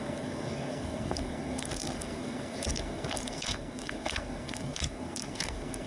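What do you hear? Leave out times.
Borax slime being pressed, folded and pulled off a glass tabletop close to a microphone, giving irregular sharp wet pops and clicks.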